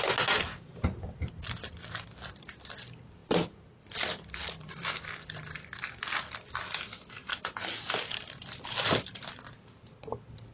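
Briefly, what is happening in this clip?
Clear plastic bags and paper envelopes crinkling, rustling and tearing as they are slit open with a small knife and the banknote bundles inside are pulled out and handled. The rustling comes in irregular bursts, with a few sharp clicks.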